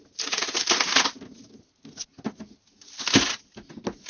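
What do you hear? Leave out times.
Screwdriver prying a thin metal sheet off a refrigerator panel where it is stuck down with foam: irregular bursts of scraping, crinkling metal and foam tearing away, with short pauses between efforts.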